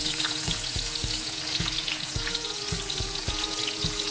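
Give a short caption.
Hot dogs sizzling in hot oil in a frying pan. The sizzle is loudest just after they go in and slowly dies down.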